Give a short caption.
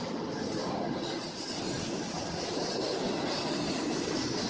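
Double-stack container freight train rolling past with steady wheel-on-rail noise.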